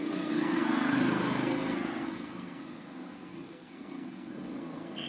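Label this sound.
vehicle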